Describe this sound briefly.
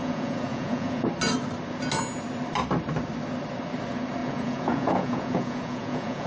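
Chicken broth boiling in an aluminium pot on a gas stove.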